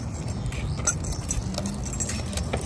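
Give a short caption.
A few light clicks and clinks scattered over a low, steady rumble.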